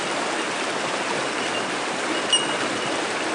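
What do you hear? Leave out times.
Creek water rushing steadily over shallow rapids, with short, high, single-note pings of bell miners (bellbirds) repeating throughout.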